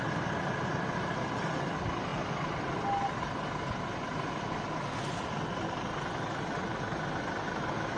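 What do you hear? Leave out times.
Vehicle engines idling, a steady even hum with no change in pitch.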